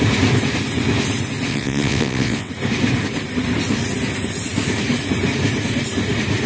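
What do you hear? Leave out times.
A freight train's open wagons rolling past close by: a steady rumble of steel wheels on the rails with irregular clicks as the wheels cross track joints.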